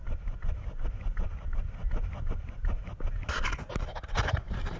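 A runner's footfalls on a dirt path and heavy panting breath, picked up by a body-worn camera, with low wind rumble on the microphone. A louder rush of noise comes in about three and a half seconds in.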